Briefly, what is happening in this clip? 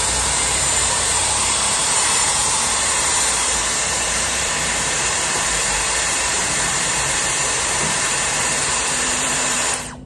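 Dyson Airwrap styler blowing air through its curling barrel while a wound section of hair sets into a curl.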